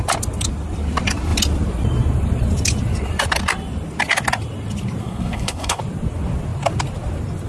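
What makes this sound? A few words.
RC car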